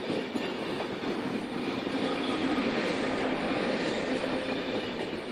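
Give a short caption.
ÖBB Railjet passenger coaches rolling past as the train pulls out, a steady rumble of wheels on rail with occasional clicks over the joints, growing slowly louder as it gathers speed.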